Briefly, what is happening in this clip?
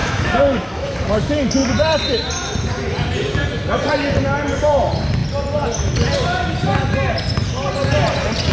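Basketball game sounds in a large gym: a ball bouncing on the hardwood floor amid the voices of players and spectators, all echoing in the hall.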